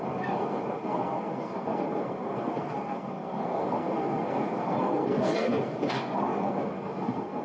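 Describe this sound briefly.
Running noise inside a JR Kyushu 305 series electric train car: a steady rumble of wheels on rail.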